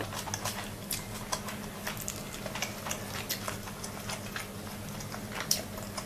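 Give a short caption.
Close-up mouth sounds of a person eating soft Indian food (paneer curry and naan) by hand: chewing with many scattered short, wet clicks and smacks. A faint steady low hum sits underneath.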